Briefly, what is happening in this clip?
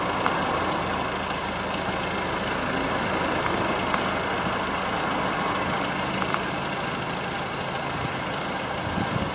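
Volkswagen Golf TDI turbo-diesel engine idling steadily.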